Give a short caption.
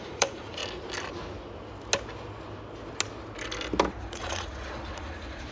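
Screwdriver work on a battery pack's case.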